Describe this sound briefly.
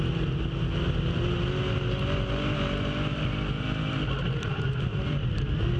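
Dirt-track race car's engine heard from inside the cockpit at racing speed, loud and steady.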